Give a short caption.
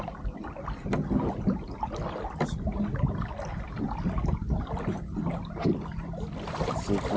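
Water rushing and splashing along the hull of a small sailboat under way, mixed with wind buffeting the microphone.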